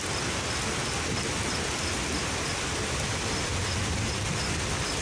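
Heavy rain pouring down steadily, with a low thunder rumble swelling slightly about three and a half seconds in.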